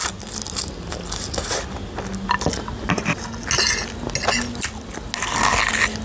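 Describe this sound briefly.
Close-up eating sounds: masala Maggi noodles being slurped and chewed, with many sharp clicks of a fork against the plate.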